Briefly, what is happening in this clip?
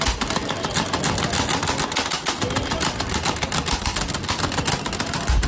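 Knife rapidly chopping lychees on a cutting board.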